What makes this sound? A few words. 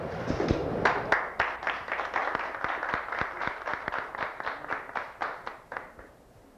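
clapping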